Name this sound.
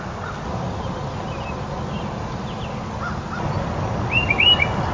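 songbird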